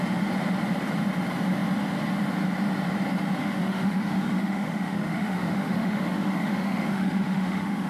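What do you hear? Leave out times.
Tractor engine running steadily with the fan of a tractor-mounted airblast orchard sprayer blowing spray mist.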